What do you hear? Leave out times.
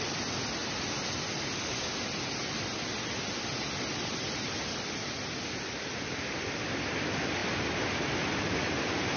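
Waterfall pouring and cascading over rocks.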